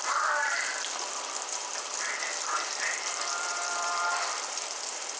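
Sugar syrup boiling steadily in a saucepan on low heat, a constant fizzing of small bubbles bursting, with a brief faint tone about three and a half seconds in.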